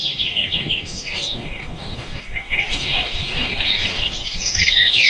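Many birds chirping and twittering at once in a dense, continuous chorus, growing fuller and louder after the first couple of seconds.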